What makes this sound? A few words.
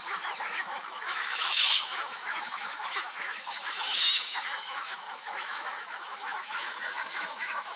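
macaw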